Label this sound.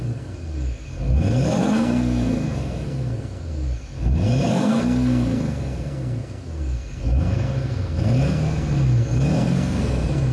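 diesel engine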